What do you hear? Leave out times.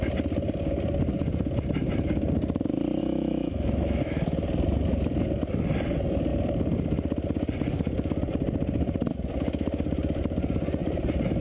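Yamaha WR450F dirt bike's single-cylinder four-stroke engine revving up and down under load as it is ridden hard, with a few sharp clacks.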